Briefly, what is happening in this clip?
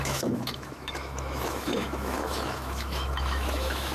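Eating sounds of spicy noodles: metal chopsticks clicking and scraping against ceramic bowls, with short slurps and chewing.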